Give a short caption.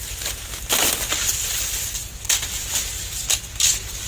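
Dry sugarcane leaves and stalks rustling and crackling as cane is worked by hand during harvest, with about six sharp cracks or snaps.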